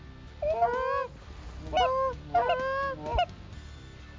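Canada goose honking: three quick bursts of loud honks, each a short note that bends in pitch, over a low steady rumble.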